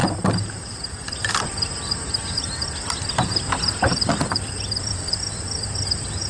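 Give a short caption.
Clicks and knocks of a pistol crossbow being handled and loaded.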